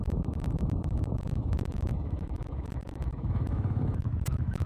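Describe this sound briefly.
Motorcycle engine running at a steady cruise, a low even rumble, with wind buffeting the microphone in rapid crackling gusts.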